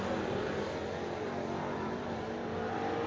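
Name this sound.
race car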